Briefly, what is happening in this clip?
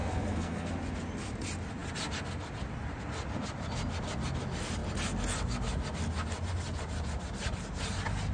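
Soft-bristle detailing brush scrubbing soapy car paint and trim in rapid back-and-forth strokes, agitating wheel-cleaner foam to lift grime.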